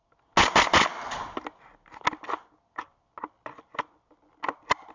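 Three loud, sharp cracks in quick succession about half a second in. They are followed by irregular footsteps on a bare, gritty concrete floor.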